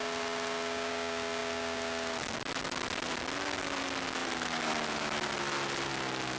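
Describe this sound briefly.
Aprilia SXV550 supermoto's V-twin engine heard onboard at race pace, with wind rushing over the bike.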